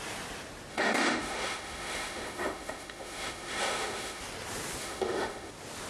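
Two sharp clicks in quick succession about half a second in, then soft handling and rustling and a lighter knock near the end, as a small glass jar and other lab items are handled on a tabletop.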